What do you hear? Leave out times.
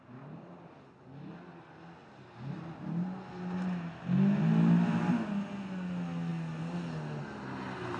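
Renault Clio rally car's engine revving hard, its pitch climbing and dropping back again and again through gear changes and cornering.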